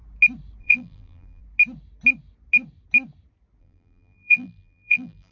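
Flysky PL18 EV radio transmitter sounding eight short high beeps, mostly in quick pairs, each paired with a brief low boom from its vibration motor.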